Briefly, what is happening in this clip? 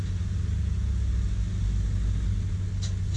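Heavy diesel engines of tipper trucks running as they tip loads of earth, with a deep steady engine note.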